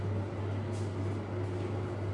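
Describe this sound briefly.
A steady low hum fills the room, with a few faint, brief swishes of hands rubbing together with alcohol hand gel.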